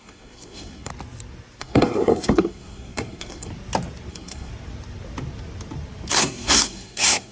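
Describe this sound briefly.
Cordless impact wrench run in many short bursts, spinning out cover bolts one at a time.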